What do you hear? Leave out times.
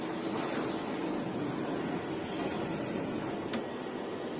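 Vacuum cleaner running, its nozzle sucking dust and grit from a car's seats and floor.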